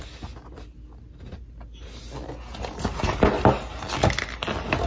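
Paper picture book being handled and its pages turned, a soft rustling with two sharp taps about three and a half seconds in.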